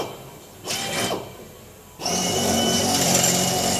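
Pneumatic rivet gun hammering rivets into the aluminium structure of a Lancaster's rear wheel oleo support box, in bursts: a short one at the start, another about a second in, then a longer run of about two seconds.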